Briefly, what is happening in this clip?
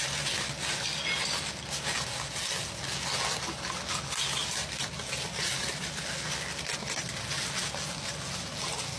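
Plastic packaging crinkling and rustling as it is unwrapped and handled, with many sharp crackles.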